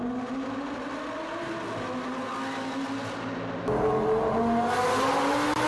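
Lamborghini Gallardo LP560-4's 5.2 L V10 with an Armytrix aftermarket exhaust under hard acceleration, revs climbing steadily through the gears, heard from inside the cabin with tunnel echo. It gets suddenly louder about three and a half seconds in, and an upshift drops the revs near the end.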